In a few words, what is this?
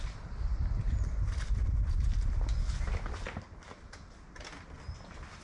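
wind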